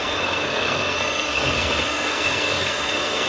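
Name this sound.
drill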